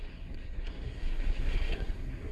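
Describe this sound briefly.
Downhill mountain bike rolling down a gravel trail: wind buffeting the bike-mounted action camera's microphone over the rattle of tyres on loose gravel.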